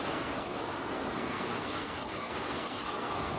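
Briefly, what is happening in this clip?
Freight train of tank cars rolling past: a steady rumble of steel wheels on rail, with brief high wheel squeals and clicks from the passing wheels.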